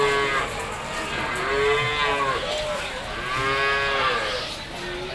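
Goats bleating: three long, drawn-out bleats about a second and a half apart, each rising then falling in pitch, with shorter bleats between them.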